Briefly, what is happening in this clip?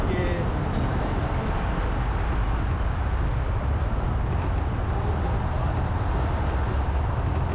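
Steady wind and road noise from a camera mounted on a moving motorcycle, with the motorcycle running and city traffic around it.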